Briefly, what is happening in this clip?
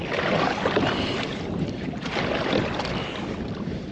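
A canoe being paddled: a wooden paddle pulling through the water, with water splashing and washing along the hull.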